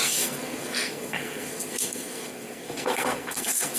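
Small cardboard mailer box being handled: a brief scrape at the start, then mostly quiet with a few light clicks and scuffs of cardboard near the end.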